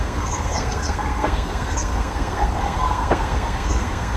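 Outdoor trackside ambience: a steady low rumble with several short, high bird chirps. Right at the end a train horn starts to sound.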